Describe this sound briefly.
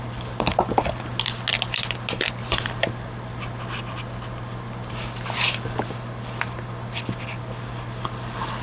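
Scattered light clicks and knocks, with a few soft rustles, from collage craft materials being handled and set down on a work table, over a steady low hum.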